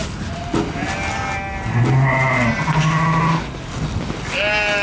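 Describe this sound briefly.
Ewe bleating over and over in labour as a lamb is delivered by hand.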